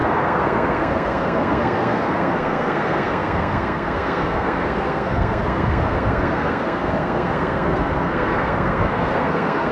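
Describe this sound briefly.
Distant jet engine roar from an Airbus A350-900's Rolls-Royce Trent XWB engines as the airliner rolls out after touchdown and slows to taxi. It is a steady rushing sound that swells and eases a few times, with a faint whine.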